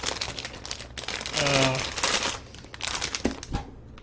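Clear plastic packaging crinkling as it is handled and pulled open, in two spells of rustling with a short pause between, and a few sharp clicks near the end.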